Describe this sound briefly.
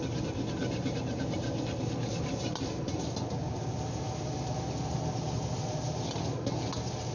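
A metal ladle scrapes and clanks against a steel wok while noodles and cabbage sizzle, being stir-fried.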